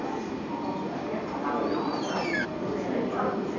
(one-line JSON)
{"title": "Street Sounds and Busy Cafe, Woodbridge, UK", "date": "2022-02-08 12:49:00", "description": "Street sounds with a guitarist busker then into a busy cafe for lunch. The coffee machine is in front and people at tables all around mostly on the left. There is some gentle low cut applied due to noisy fans.\nMixPre 6 II with two Sennheiser MKH 8020s", "latitude": "52.09", "longitude": "1.32", "altitude": "8", "timezone": "Europe/London"}